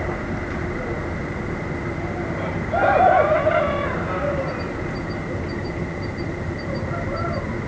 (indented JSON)
{
  "title": "piton st leu, ile de la reunion",
  "date": "2010-08-14 19:55:00",
  "description": "nuit à piton saint pendant le tournage de Signature, dHerve Hadmar",
  "latitude": "-21.23",
  "longitude": "55.30",
  "altitude": "79",
  "timezone": "Indian/Reunion"
}